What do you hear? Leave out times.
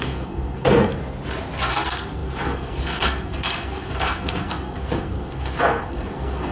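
Handling noises: a soft fabric bag rummaged and a plastic Guess Who game board taken out and set down on a wooden table, with scattered knocks and clatters.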